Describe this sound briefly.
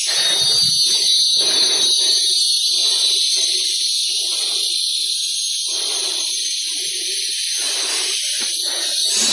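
Steady high-pitched drone of forest insects.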